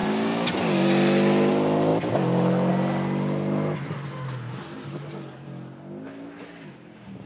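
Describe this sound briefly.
Subaru Legacy RS Group A rally car's turbocharged flat-four boxer engine, driven hard past in several runs. Its pitch repeatedly climbs and drops as it revs and shifts, with sharp cracks between the sweeps.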